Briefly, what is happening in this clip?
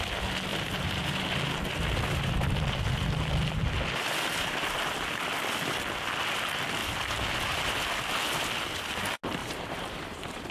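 A steady, loud rain-like hiss.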